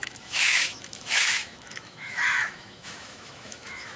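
A crow cawing three times, roughly a second apart.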